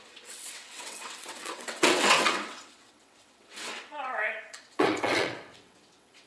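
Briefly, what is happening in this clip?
Cardboard box and packing being handled and pulled apart by hand: steady irregular rustling, scraping and small knocks.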